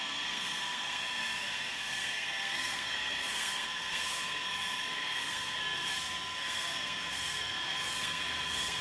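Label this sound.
ambient noise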